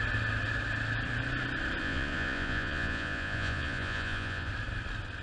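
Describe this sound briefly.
Quad bike engine running on the move, its revs rising and dropping back in steps.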